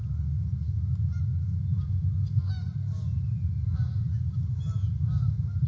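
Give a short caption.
Scattered short bird calls, many of them, over a steady low rumble.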